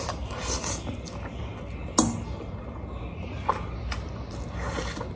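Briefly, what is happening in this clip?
Close-miked eating of spicy noodles.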